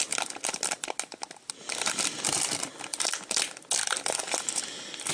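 Foil wrapper of a trading-card pack crinkling and tearing as it is handled and pulled open, in irregular bursts of crackles.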